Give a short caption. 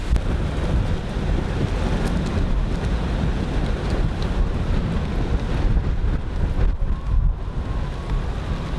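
Hurricane-force wind blowing hard, with heavy buffeting on the microphone and a dense, unbroken rushing noise of wind and rain.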